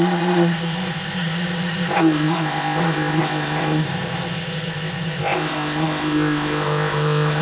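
Genmitsu PROVerXL 4030 V2 CNC router running a G-code job: the 400 W DC spindle gives a steady hum. A higher whine from the axis motors comes in three stretches of a second or two as the machine moves the V-bit over the plywood.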